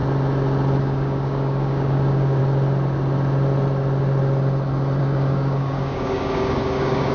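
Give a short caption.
Cabin noise of a Robinson R44 II helicopter in flight: its six-cylinder Lycoming piston engine and rotors make a steady low drone.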